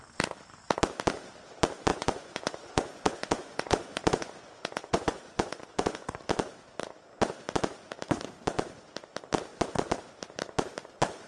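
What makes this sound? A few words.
fireworks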